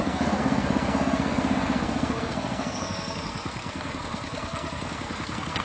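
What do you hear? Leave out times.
Small engine of a motorized rail skate running, its sound fading gradually as the trolley slows down and settles to idle.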